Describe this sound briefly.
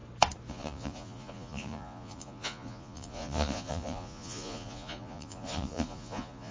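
Computer keyboard and mouse clicking in an irregular run of taps.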